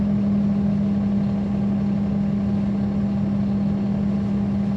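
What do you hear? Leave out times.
Caterpillar C13 ACERT diesel engine of a NABI 416.15 transit bus, heard from on board, running with a loud, steady drone that holds one pitch.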